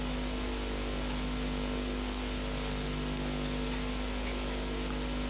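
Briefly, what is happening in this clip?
Steady electrical hum over an even hiss: the background noise of the recording.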